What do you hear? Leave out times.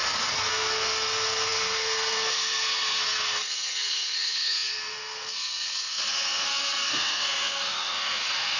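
Power saw cutting through the wood bottom panel of a sectional garage door, trimming it along a line scribed to the floor so the door will sit down over the gaps. It runs steadily.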